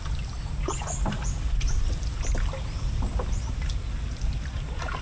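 Small rowing boat moving along a still canal: oar strokes knocking and dipping in the water over a low steady rumble. Birds chirp in the trees, with a run of short high chirps between about a half and two and a half seconds in.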